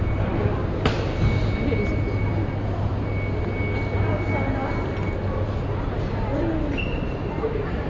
walk through Hahn airport hall. binaural, use headphones
Deutschland, 11 October 2010